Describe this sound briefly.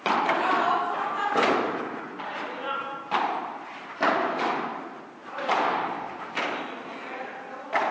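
Padel rally: solid rackets striking the ball again and again.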